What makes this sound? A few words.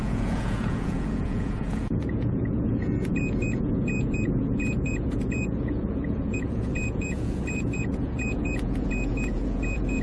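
warning buzzer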